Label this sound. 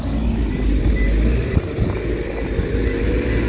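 truck engine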